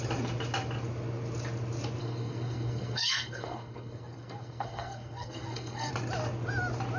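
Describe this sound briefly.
Belgian Malinois puppies about four and a half weeks old.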